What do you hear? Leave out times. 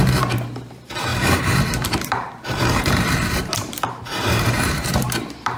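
Hand carving gouges and chisels cutting into wood, a steady run of short scraping, slicing strokes.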